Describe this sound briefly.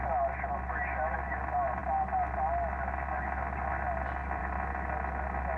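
Single-sideband voice coming in on 20 metres through an Icom IC-7000 transceiver's speaker: a distant ham station's thin, narrow-band voice, replying over steady band hiss.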